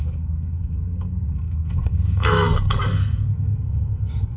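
Steady low rumble of a car driving slowly, heard from inside the cabin. A short, louder pitched sound comes about two and a half seconds in.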